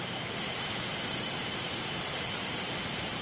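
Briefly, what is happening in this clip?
Steady rushing roar of a fast mountain river tumbling over rocks in white-water rapids.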